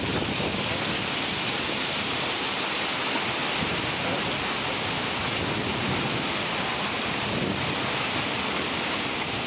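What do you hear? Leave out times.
Heavy monsoon downpour driven by strong wind: a steady rushing hiss of rain, with several stronger gusts buffeting the microphone in low rumbling surges.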